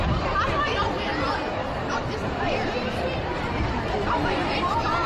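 Crowd chatter: many people talking at once, with high-pitched children's voices standing out now and then.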